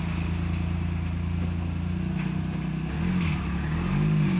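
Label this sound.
car engine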